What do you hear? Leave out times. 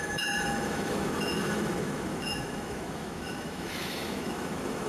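NJ Transit diesel-hauled commuter train pulling into the station.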